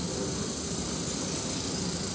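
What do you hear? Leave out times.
Kitchen towel paper production line running: a steady high-pitched whine over a low mechanical rumble.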